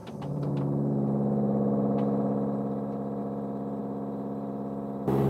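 Deepuro WS4A tankless reverse osmosis filter's pump motor running with the faucet open: a few clicks, then a steady hum that builds up over about a second and holds even.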